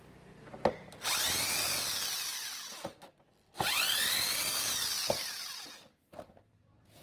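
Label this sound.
power drill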